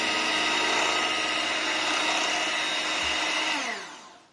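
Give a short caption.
Electric hand mixer beating whipping cream in a glass bowl, its motor running with a steady whine.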